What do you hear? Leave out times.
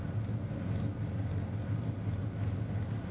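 1972 Chevrolet C-10 pickup's V8 idling steadily through new true dual exhaust with glasspack mufflers, a low, even exhaust note.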